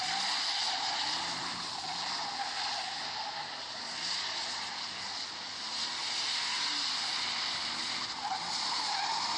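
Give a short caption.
BMW E36 saloon drifting on wet asphalt: its engine revs up and down again and again, over a steady hiss of tyres sliding on the wet surface.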